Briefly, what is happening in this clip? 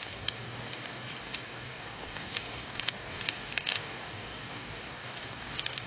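Fingertips tapping and scratching on the foil wrappers of Pokémon booster packs, making soft scattered crinkly taps.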